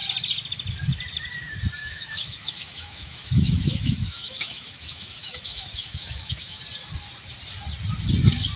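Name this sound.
birds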